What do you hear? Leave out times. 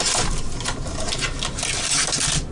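Hands handling and opening a cardboard trading-card box.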